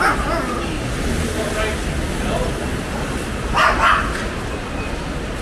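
A small dog yipping and barking, loudest in two quick sharp barks about three and a half seconds in, over a steady low city rumble.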